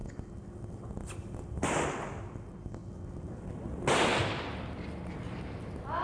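Two sharp whip cracks about two seconds apart, each with a long echo from the indoor riding arena. A short call follows near the end.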